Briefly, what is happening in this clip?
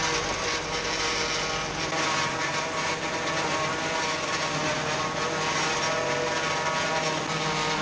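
New Holland TN70DA tractor's diesel engine running, heard from inside the cab while driving.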